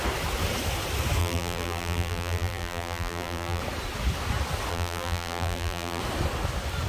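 Sea surf washing and breaking over coastal rocks, a steady rushing of water with no single crash standing out. Wind buffets the microphone with a gusty low rumble.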